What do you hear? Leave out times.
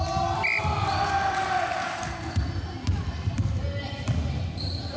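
A basketball being dribbled and bounced on a wooden sports-hall floor during play, echoing in the large hall, with players calling out.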